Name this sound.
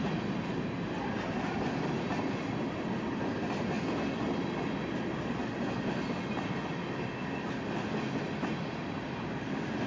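freight train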